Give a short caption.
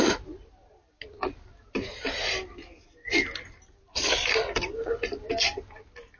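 Close-up eating sounds.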